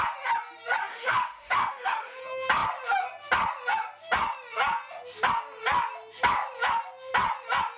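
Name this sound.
harmonica, dog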